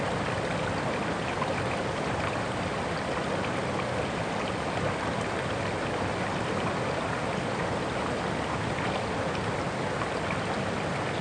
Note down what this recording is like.
streams, brook, Rock sound in the water between regions, Zoom H2n MS+XY